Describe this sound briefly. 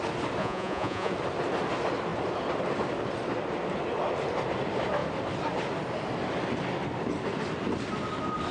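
New York City subway train running on elevated track, heard from inside the car: a steady, loud noise of wheels on rails and the moving car.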